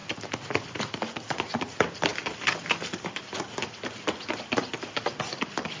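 Footsteps on cobblestones: a fast, uneven run of sharp clicks and scuffs, several a second.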